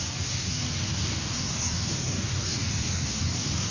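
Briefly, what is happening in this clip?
Steady background roar of road traffic, a continuous low rumble with a hiss over it, starting just after a brief gap.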